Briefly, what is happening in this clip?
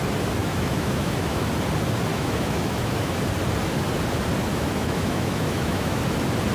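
Hot oil sizzling steadily as rice-flour and potato patties shallow-fry in a cast-iron pan.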